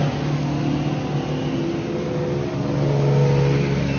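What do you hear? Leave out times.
An engine running steadily.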